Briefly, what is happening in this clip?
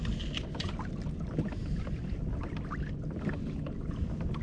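Water lapping and sloshing against a fishing kayak's hull, with a low rumble and scattered small clicks.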